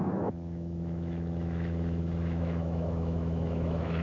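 Steady, even drone of an aircraft engine. About half a second in, a dense burst of battle noise cuts off.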